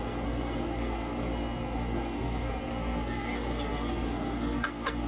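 A steady machine hum made of several low fixed tones. About three and a half seconds in there is a faint short rising chirp, and about a second later two sharp clicks follow in quick succession.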